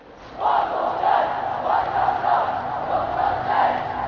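Many voices chanting together in unison, starting about half a second in and swelling and falling in long phrases.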